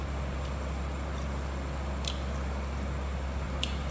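A person chewing food over a steady low hum, with two short clicks, one about two seconds in and one near the end.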